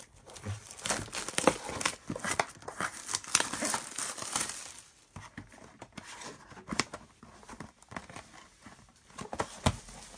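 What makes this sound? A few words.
plastic wrap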